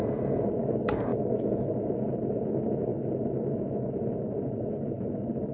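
Deep rumble of an explosion dying away slowly, with one brief sharp click about a second in.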